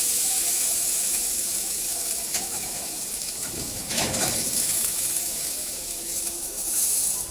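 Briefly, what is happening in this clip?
Whole fish sizzling on an electric grill pan, a steady high hiss of cooking.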